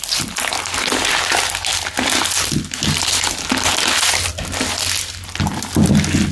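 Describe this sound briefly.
Foamy slime being kneaded, folded and stretched by hand, giving a dense, irregular stream of sticky crackles and small pops.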